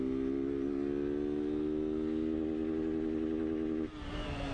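Honda CG Fan 160's air-cooled single-cylinder engine, running without its air filter, held at high revs as a steady droning note that creeps slowly up in pitch. About four seconds in the throttle closes and the note drops away.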